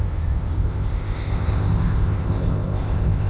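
Twin outboard motors on a cabin boat running steadily under power as the boat is driven up onto its trailer, mostly a low rumble.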